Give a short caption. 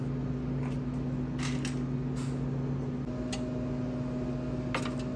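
Steady machine hum, like a kitchen fan or refrigeration unit.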